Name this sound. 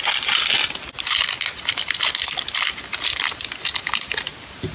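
plastic bag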